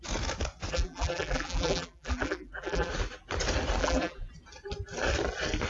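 Scissors snipping through a folded sheet of paper, a run of short cutting strokes with brief gaps between them.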